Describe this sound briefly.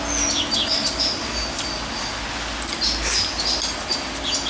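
Eating sounds: chewing with small mouth clicks and chopsticks touching a bowl, over a steady low hum, with short high chirps scattered throughout.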